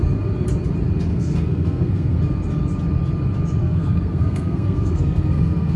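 DSB IR4 (Litra ER) electric multiple unit train: a steady low rumble with a faint, steady high-pitched tone and scattered small clicks.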